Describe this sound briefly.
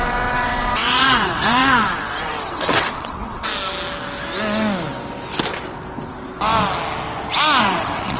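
Electric motor and propeller of a small thin-foam RC F-22 model plane whining in flight.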